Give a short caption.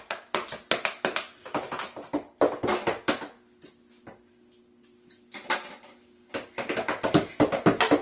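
A drum set played by a child: fast runs of hits in bursts with short pauses between.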